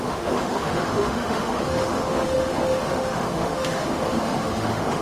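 Steady rushing of churning water in an indoor pond, with a faint hum holding for a couple of seconds midway.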